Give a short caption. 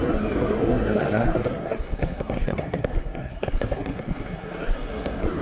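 Footsteps of someone walking steadily on sand at the water's edge.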